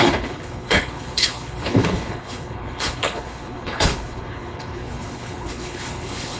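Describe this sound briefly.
A kitchen door being opened and shut while a dish is handled.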